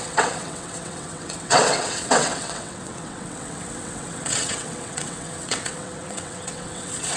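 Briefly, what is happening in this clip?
Demolition excavator's diesel engine running steadily while it tears into a house, with irregular crashes and cracks of breaking brick, timber and glass debris.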